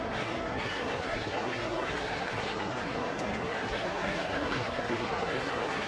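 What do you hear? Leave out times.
Heavily distorted, layered remix audio making a dense, steady wall of noise with no clear tune, much like a droning engine.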